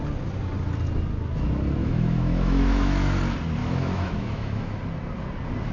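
A motor vehicle drives past close by over steady street noise. Its engine and tyre noise swell to their loudest about two and a half seconds in, then fade.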